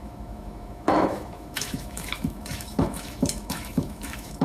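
Water poured into a stainless steel bowl of sliced flank steak being marinated, then fingers squishing and mixing the wet meat, with irregular short wet slaps and taps against the bowl. One sharper knock about a second in is the loudest sound.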